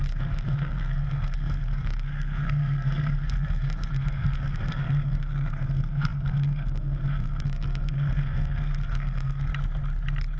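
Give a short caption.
Mountain bike riding on a dirt trail, heard from a camera mounted on the bike: a loud, steady rumble of tyres and wind on the microphone, with scattered clicks and rattles from gravel and the bike.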